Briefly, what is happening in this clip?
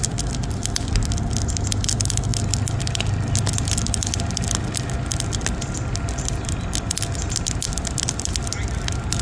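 Wood fire in an outdoor fire pit crackling, with irregular snaps and pops throughout, over a steady low rumble.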